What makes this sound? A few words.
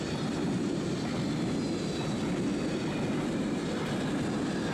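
freight train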